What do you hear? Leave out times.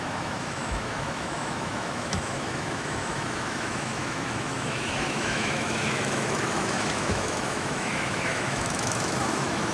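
Steady outdoor background noise.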